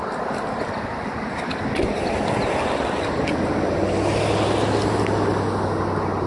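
A car passing on the road: its tyre and engine noise swells from about the middle with a steady low hum, then fades. A single sharp knock about two seconds in.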